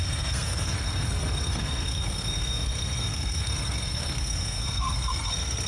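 Covered freight wagons rolling away over the rails, a low steady rumble of wheels on track that is dying away as the train recedes. Two steady high thin tones run beneath it.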